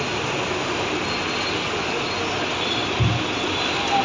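Steady background hiss with one dull low thump about three seconds in.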